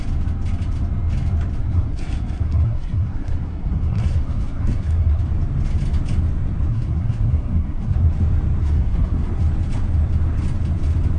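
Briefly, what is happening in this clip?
Electric Stadtbahn light-rail train running and gathering speed, heard from the driver's cab. A steady low rumble of wheels on rail, faint rising whines from the drive as it accelerates, and many sharp clicks from the running gear.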